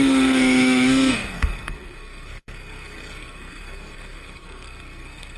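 Snowmobile engine running at high, steady revs for about a second and a half, then dropping away. After that there is only a faint, distant engine and snow noise.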